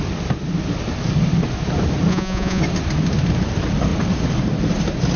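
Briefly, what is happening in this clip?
Train wheels running on the rails: a steady heavy rumble with scattered clicks from the track.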